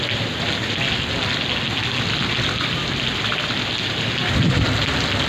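Steady rain falling and pattering, a dense haze of small drop ticks. A brief low thump a little before four and a half seconds in stands out as the loudest moment.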